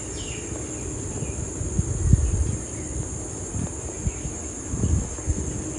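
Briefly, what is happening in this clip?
Steady high-pitched drone of an insect chorus.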